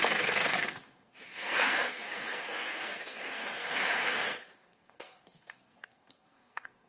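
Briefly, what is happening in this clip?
34cc Poulan two-stroke chainsaw engine fed compressed air through an air valve in place of its spark plug: several short spurts of hissing air running.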